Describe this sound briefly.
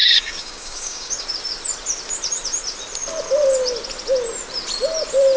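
Young common kestrels calling.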